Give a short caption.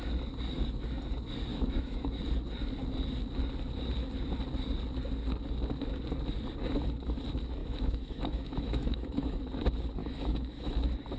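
Steady rumble of wind and handling noise on an action camera's microphone as a mountain bike climbs a steep gravel track at low speed, with scattered knocks and rattles from the rough ground.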